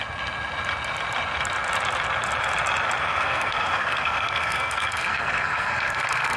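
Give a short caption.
Glass marbles rolling in a long train down the wavy groove of a wooden marble slope: a continuous rattling roll with marbles clicking against each other.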